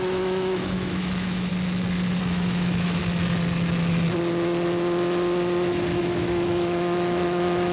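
Onboard sound of a Melkus MT77-1 Formula Easter single-seater's 1.3-litre racing engine, running hard at a steady high pitch at racing speed. Its note changes about four seconds in.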